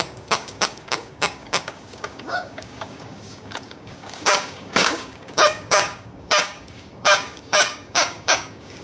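Squeaker in a plush dog toy being squeezed over and over, giving a string of short, high honking squeaks. They are quicker and softer at first, then louder and evenly spaced about every half second.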